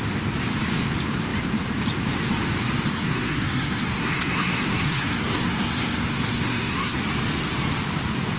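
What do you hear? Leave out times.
Steady outdoor background hiss.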